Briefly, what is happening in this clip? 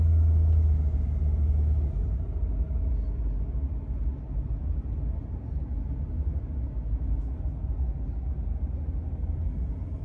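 Ford Explorer's engine and road noise heard from inside the cabin while driving.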